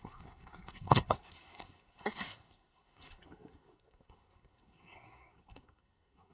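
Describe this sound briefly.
Irregular scratching, clicks and taps of drawing on paper and handling art supplies.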